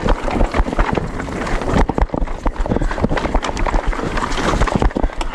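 Mountain bike descending a dry dirt trail: tyres rumbling over the ground, with frequent knocks and rattles from the bike over bumps. Heavy wind buffeting on the camera microphone runs under it all.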